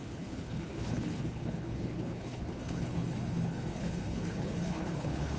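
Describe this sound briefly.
A steady, fairly loud engine-like rumble, as of a motor running nearby.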